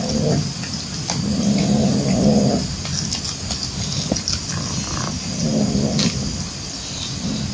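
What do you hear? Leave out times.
Domestic cat growling low and repeatedly while eating a mouse.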